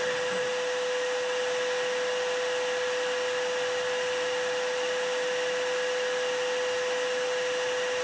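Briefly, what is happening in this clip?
A vacuum runs steadily with one strong, even hum. Its suction is drawn through a sealed container to pull automatic transmission fluid slowly up nylon tubing from the transmission pan through the dipstick tube.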